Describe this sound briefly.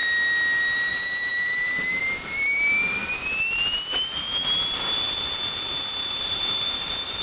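Microturbo TJ24 turbojet engine spooling up on a ground test run.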